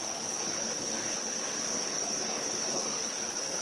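Steady background hiss with a constant high-pitched whine running through it: the room's background noise, with no speech.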